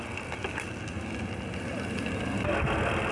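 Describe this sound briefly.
Wind rushing on the microphone and the rolling noise of a group of bicycles riding along a paved path, with a few faint clicks.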